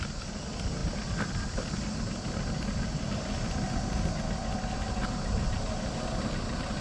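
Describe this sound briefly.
Street traffic: cars passing over a steady low rumble.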